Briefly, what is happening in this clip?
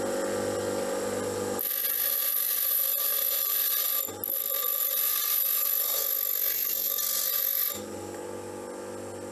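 MacAllister bench grinder running with a steady hum while a steel lathe tool bit is ground against its wheel to shape a cutting tooth.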